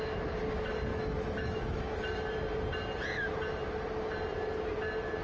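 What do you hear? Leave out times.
Freight cars of the Canadian Pacific Holiday Train rolling slowly past: a steady rumble with a constant whine, and a few short high tones scattered through it.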